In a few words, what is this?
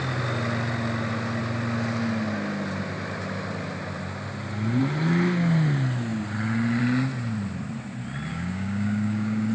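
buggy engine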